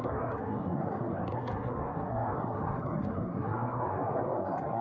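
Jet engines of a formation of military display jets flying overhead: a steady, even roar of engine noise that holds throughout without breaks.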